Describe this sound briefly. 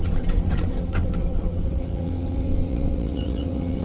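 Excavator's diesel engine and hydraulics running under load, heard from inside the cab.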